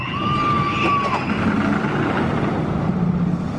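Wooden roller coaster train with Topper Track running down its first drop, a loud steady rumble of wheels on track, with riders screaming. One scream is held for about a second near the start.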